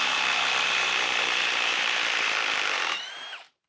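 Ryobi ONE+ HP half-inch cordless impact wrench hammering steadily as it backs a 6-inch by 1/2-inch lag screw out of a log. It stops about three seconds in and winds down briefly.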